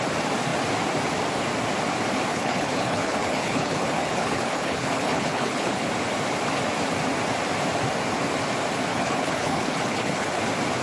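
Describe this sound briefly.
Shallow, fast river running over a cobble bed: a steady, unbroken rush of water.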